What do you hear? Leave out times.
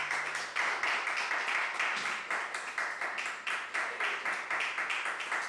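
Flamenco percussion.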